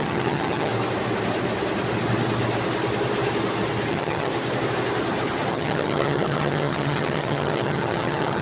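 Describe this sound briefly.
Multi-head computerised embroidery machine running, its rows of needle heads stitching a pattern into sari fabric with a steady, loud mechanical noise.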